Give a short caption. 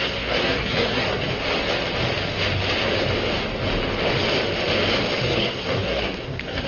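Nylon parachute canopy fabric rustling as it is gathered and folded by hand, in uneven swells.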